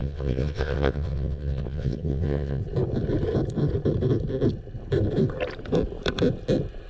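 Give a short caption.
Underwater sound through a diver's action camera: a muffled low rumble and gurgling water.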